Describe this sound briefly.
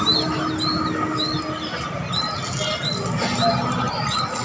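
A small animal chirping over and over outdoors.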